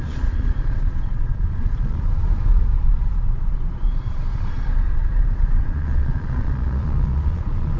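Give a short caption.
Ferrari F8 Spider's twin-turbo V8 running steadily at low revs, a continuous low rumble with no big revs.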